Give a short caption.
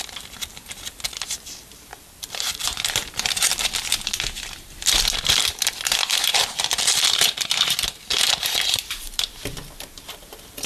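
A small plastic zip bag crinkling and rustling as it is handled and opened, in two longer bursts with scattered small clicks between them.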